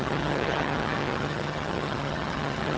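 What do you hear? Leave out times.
Steady loud jet-engine noise and low rumble of a Boeing 787-9's Rolls-Royce Trent 1000 engines during the landing rollout on a wet runway.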